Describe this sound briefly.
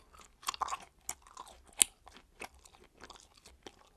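A person chewing bubblegum.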